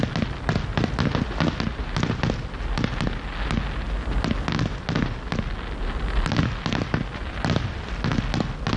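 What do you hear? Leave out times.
Aerial fireworks shells bursting in a dense, unbroken barrage.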